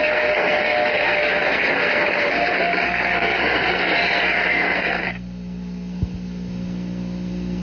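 Studio audience applauding and cheering, cutting off suddenly about five seconds in. A steady low hum with a single click follows.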